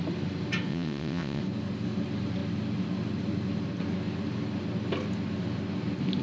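Steady low machinery hum with several steady tones, with a few faint clicks of parts being handled.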